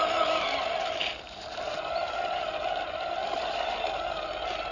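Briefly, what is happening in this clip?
Radio-controlled scale Land Rover model driving over a grass lawn, its drive running steadily with a pitch that wavers up and down.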